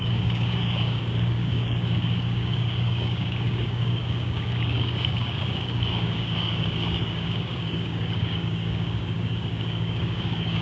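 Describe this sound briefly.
Outboard motor of a small boat running steadily at low speed, a constant even hum that does not rise or fall.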